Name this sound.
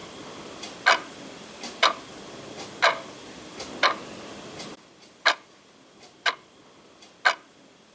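clock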